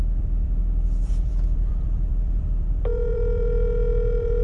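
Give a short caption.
Telephone ringback tone heard through a cell phone's earpiece.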